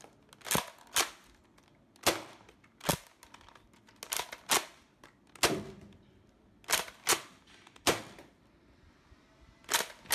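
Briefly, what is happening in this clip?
Nerf Rival Roundhouse foam-ball blaster being fired again and again.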